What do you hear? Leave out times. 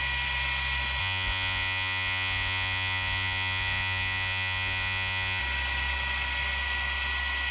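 Syil X5 CNC milling machine's spindle running with an end mill cutting metal: a steady whine made of several fixed tones over a hiss.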